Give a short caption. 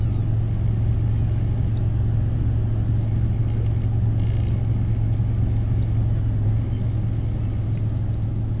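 A loud, steady low engine drone.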